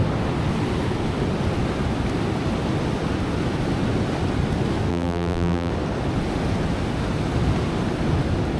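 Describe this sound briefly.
Steady rush of fast-flowing river water at a dam, an even noise with no let-up.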